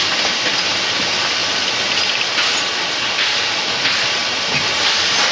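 Steady mechanical noise of factory machinery with an irregular clattering rattle that swells every second or so.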